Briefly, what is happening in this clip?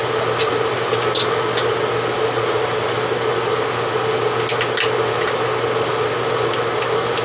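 Steady machine hum, with a few faint small clicks from a small screwdriver working the screws out of a USB soldering iron.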